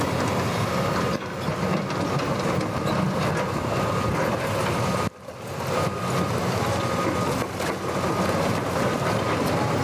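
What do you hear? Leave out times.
Caterpillar 329E hydraulic excavator working a heap of broken concrete: its diesel engine running under load while the bucket scrapes and clatters through the rubble.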